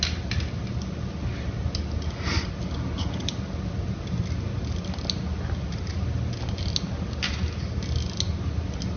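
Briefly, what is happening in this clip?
Zen Magnets 5 mm magnet spheres clicking as a chain of them is handled, curled into a ring and snapped onto a stack.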